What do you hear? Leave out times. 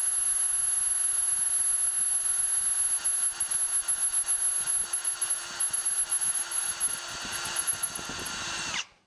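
Cordless hand drill turning a carbide annular cutter through a steel plate at low speed, the motor whining steadily under load with a high, steady whine from the cut.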